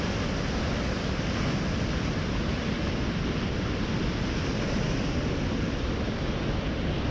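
Heavy surf breaking and washing over rocks, a steady rush of noise, with wind buffeting the microphone.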